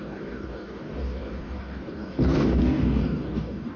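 A firecracker going off outside: a sudden loud bang about two and a half seconds in that dies away over about a second. A fainter low rumble comes just before it.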